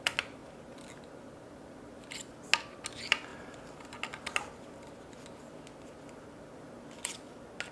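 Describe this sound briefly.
Small metal clicks and ticks from a hand-turned hex driver tightening the bolts of a golf-cart motor's electromagnetic brake. They come irregularly, one or two at a time, over a quiet room tone.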